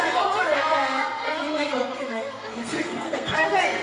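Speech only: people talking, with voices overlapping as chatter, in a large room.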